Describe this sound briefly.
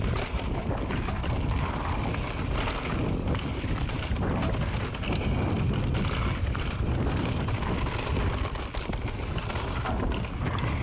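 Wind buffeting the microphone over the rush of mountain bike tyres on a dry dirt trail during a fast downhill run, with frequent short rattles and knocks from the bike over bumps.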